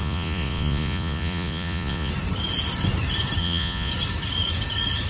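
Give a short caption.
A train passing through a sharp curve, its steel wheel flanges squealing against the rails in high, wavering tones that come and go over a steady rumble.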